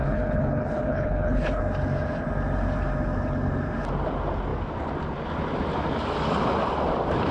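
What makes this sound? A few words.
engine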